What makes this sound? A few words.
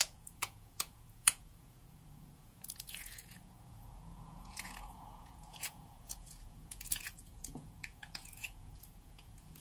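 slime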